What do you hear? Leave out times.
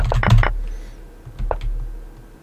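Computer keyboard keys being pressed: a few single clicks.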